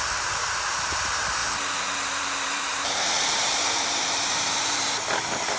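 Electric drill running steadily as it bores holes into a pine board, its sound changing a couple of times as the bit works through the wood.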